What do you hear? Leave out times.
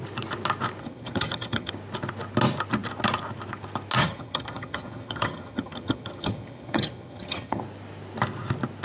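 Hook pick working the pins of a Schlage Everest pin-tumbler cylinder under a tension wrench: dense, irregular small metallic clicks and ticks.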